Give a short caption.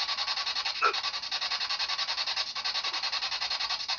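Spirit box sweeping through radio stations: a steady, fast-chopping hiss of static.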